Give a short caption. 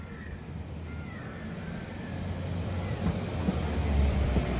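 Transport for Wales Class 197 diesel multiple unit pulling out of the station and passing close by: engine rumble and wheels on the rails, with a whine rising steadily in pitch as it accelerates.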